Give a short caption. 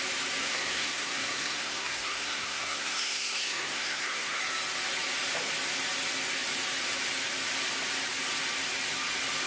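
Large vertical band resaw ripping red meranti hardwood boards: a steady, loud hiss and hum of the running blade cutting through the timber.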